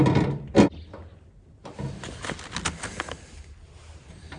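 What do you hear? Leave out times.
Handling of a galvanised steel cover plate and its screws on a steel tailgate.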